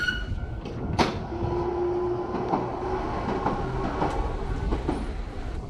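Commuter train running past on the line across the end of the street: a steady rumble with a short hum and several sharp clacks from the wheels.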